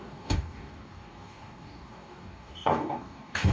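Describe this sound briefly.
Golf wedge shots in an indoor simulator bay: sharp knocks of the club striking the ball off a hitting mat and the ball thudding into the screen, along with lighter taps of the club on the mat and balls. The knocks come in three clusters.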